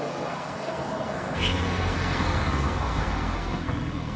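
Road traffic going by: a steady hum of passing cars and motorbikes, louder with a stronger low engine hum from about a second in.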